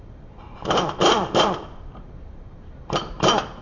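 Impact wrench fired in short bursts, three rattling bursts, a pause, then three more, driving a press tool that pushes the hub into a new front wheel bearing.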